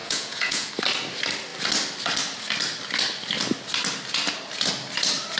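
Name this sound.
playing cards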